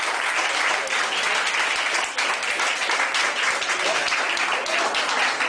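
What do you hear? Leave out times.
Audience applauding steadily, with a few voices calling out among the clapping.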